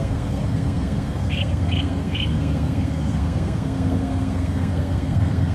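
Steady low outdoor rumble, with three short high chirps in quick succession about a second in, like a small bird calling.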